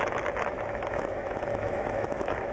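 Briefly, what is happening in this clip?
Inside the cab of a 1987 Ford Ranger pickup with the 2.9 L Cologne V6, driving: steady engine and road noise.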